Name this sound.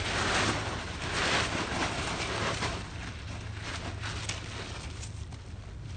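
wet fabric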